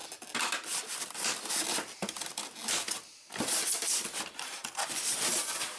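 A 1:16 plastic RC tank model being worked loose and lifted out of its polystyrene foam packaging: a string of irregular scrapes, rustles and light knocks of plastic rubbing against foam and wrapping.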